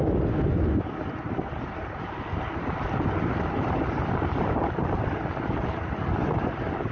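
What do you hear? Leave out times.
Wind rushing over the microphone of a camera riding on a moving bicycle, together with steady rolling road noise.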